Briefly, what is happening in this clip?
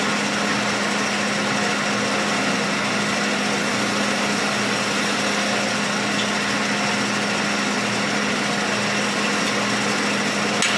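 Metal-spinning lathe running with a steady hum while a hand spinning tool is pressed against the revolving sheet-metal dome, scraping on the metal. A few sharp clicks come through.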